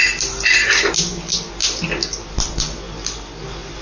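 Whole spices, black peppercorns and small seeds, crackling in hot oil in a nonstick kadai. The pops are sharp and irregular, thickest in the first three seconds and thinning out near the end.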